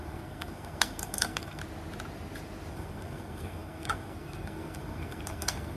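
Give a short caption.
Scattered light clicks and taps, about half a dozen, from fingers handling a Razer Viper Mini gaming mouse and pressing grip tape onto its plastic sides, over a faint low hum.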